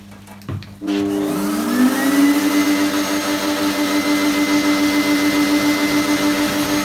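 Festool dust extractor motor starting about half a second in, spinning up to a steady whine over a second or so and then running evenly at its lowest speed setting.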